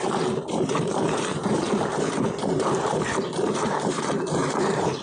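Streams of milk squirting into a metal pail of milk as a cow is milked by hand, a quick, steady rhythm of swishing squirts.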